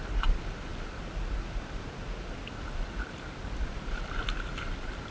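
Shallow river running over a stony bed, with low wind rumble on the microphone and a couple of faint knocks.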